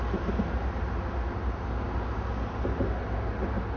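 Several diesel-electric freight locomotives pulling a manifest train out of the yard, engines working hard under load with a steady low rumble; a few brief higher tones from the train come through over it.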